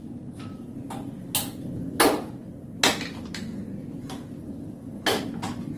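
Aluminium pressure cooker being closed and handled: about ten sharp metal clanks and clicks of the lid and body knocking together as it is fitted and lifted onto a gas stove, the loudest about two and two and a half seconds in, over a steady low hum.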